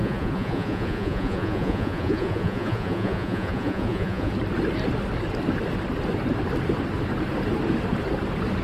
A waterspout fountain (near the bubbly drainage), a cafe with clattering tableware and chatting people at a busy crossroads, traffic, wind shaking ropes on flagpoles, in a distance workers building a stage for a campus festival, some gulls crying.
Binaural recording, Zoom F4 recorder, Soundman OKM II Klassik microphones with wind protection